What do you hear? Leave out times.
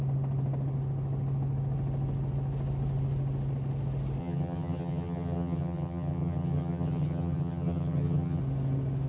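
Robinson R44 Raven II helicopter's six-cylinder piston engine and rotors running at a steady pitch, heard from inside the cabin while taxiing to the pad after landing.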